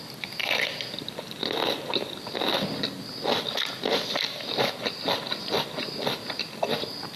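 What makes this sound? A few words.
chewing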